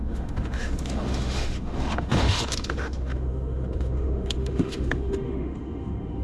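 Bass boat's outboard motor running steadily under way, with a sharp knock about two seconds in.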